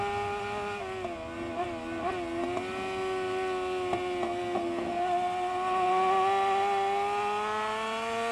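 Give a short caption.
Honda CBR1000RR superbike's inline-four engine at racing speed, heard from onboard and held high on the throttle, with sharp jumps in pitch at gear changes.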